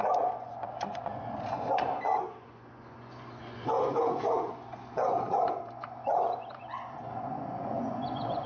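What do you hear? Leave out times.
A dog barking over and over at irregular intervals, short loud barks, some in quick runs of two or three, over a steady low hum.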